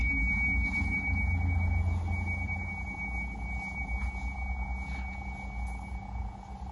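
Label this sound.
tingsha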